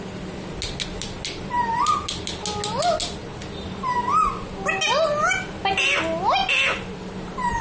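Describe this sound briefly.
Ring-necked parakeet giving a run of short rising, bending whistled calls and chirps.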